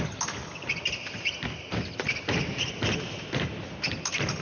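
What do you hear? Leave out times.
Épée fencers' footwork on the metal piste.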